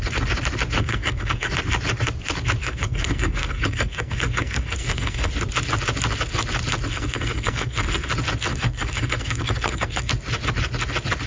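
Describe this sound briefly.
A guinea pig chewing corn husk and silk: faint, rapid, crisp chewing clicks that go on steadily, with a few louder crunches now and then.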